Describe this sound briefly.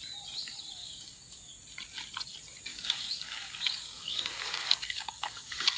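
Small clicks and rustles of hands handling bamboo sticks and twigs while setting a ground snare, over a steady high insect buzz.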